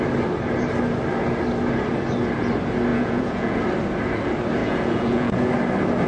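Cotton seed oil mill machinery running: a steady, loud mechanical din with a constant hum under a dense rattle.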